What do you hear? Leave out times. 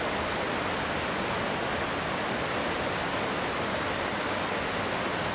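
Hinterrhein river rushing over rocks and boulders in a gorge: a steady, even rush of water.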